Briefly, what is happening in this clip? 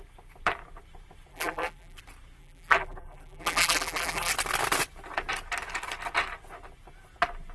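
A tarot deck being shuffled by hand.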